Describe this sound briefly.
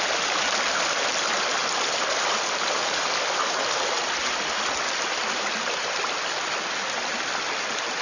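Shallow mountain stream flowing steadily over a rocky bed.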